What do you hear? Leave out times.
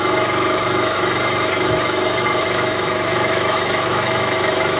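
Central Machinery 16-inch scroll saw running at full speed.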